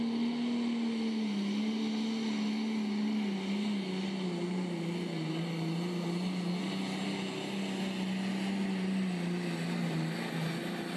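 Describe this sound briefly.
Ford 9000 pulling tractor's diesel engine running flat out as it drags a weight-transfer sled down the track, its pitch sagging slowly as the sled bears down.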